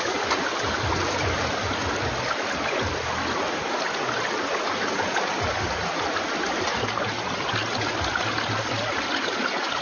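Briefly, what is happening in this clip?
Shallow stream running and trickling over rocks.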